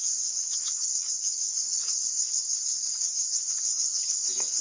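Loud insect chorus: a high-pitched, steady drone pulsing about six or seven times a second.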